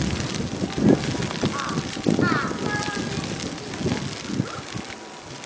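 Outdoor background of indistinct people's voices with a few short bird calls scattered through it.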